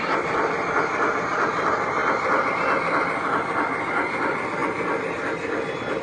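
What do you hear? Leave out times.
Large-scale model steam locomotive in Union Pacific livery rolling past close by with its train of cars: a steady rumble and rattle of metal wheels on the track.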